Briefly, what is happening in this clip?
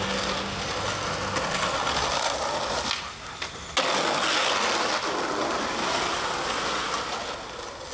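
Skateboard wheels rolling over rough concrete and asphalt, broken by sharp cracks of the board popping and landing, several times.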